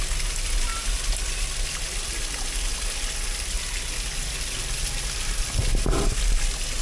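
Steady low rumble of wind and travel noise, with a brief rising note about five and a half seconds in.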